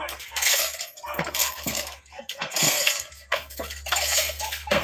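Chain hoist's hand chain hauled hand over hand, its steel links rattling and clinking in repeated bursts about once a second.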